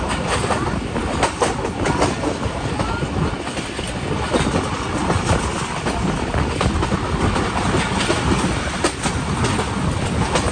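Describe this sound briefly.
Passenger coaches of a moving train heard from an open window: steel wheels clacking over the rails in a steady rushing clatter.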